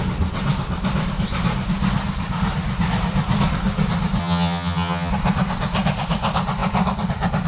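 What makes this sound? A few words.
steam train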